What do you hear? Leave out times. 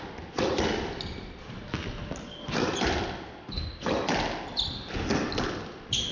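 Squash rally.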